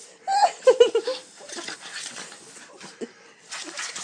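A person laughing in a quick run of short bursts about a second in, then quieter breathy sounds.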